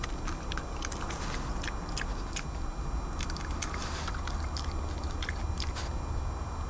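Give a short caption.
European badger sow feeding with its snout at the ground, crunching and chewing food, heard as many quick, irregular crackling clicks over a steady low hum.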